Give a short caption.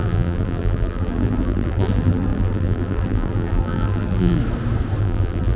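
Road traffic on a multi-lane city street.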